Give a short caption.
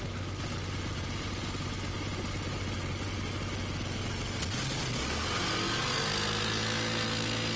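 Small scooter engine running under way, with wind and road noise on the microphone.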